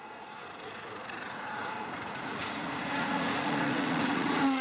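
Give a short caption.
A Peugeot 208 rally car's engine approaching at speed and growing steadily louder.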